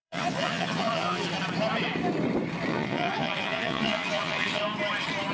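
Monster truck's engine running steadily as it drives slowly, with voices mixed in.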